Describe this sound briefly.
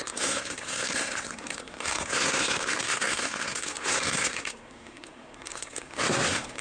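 A thin plastic bag crinkling and rustling as paint tins are rummaged out of a cardboard box, with a few short knocks of tins or cans later on.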